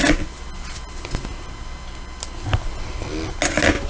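Light rustling and small clicks from hands handling fly-tying materials at a vise, a strip of anti-static bag plastic and the bobbin thread, with a couple of sharper clicks near the end.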